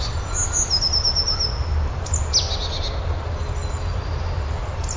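Songbirds calling: a few high chirps, a quick trill about a second in and a falling call about two and a half seconds in, over a low steady rumble.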